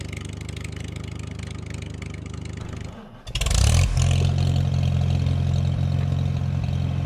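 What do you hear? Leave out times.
Tractor engine running steadily, a sound laid over the hand-moved toys, which have no motors.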